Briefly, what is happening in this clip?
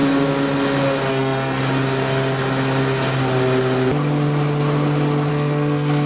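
Corrugator production line running: a loud, steady machine hum over a noisy mechanical haze.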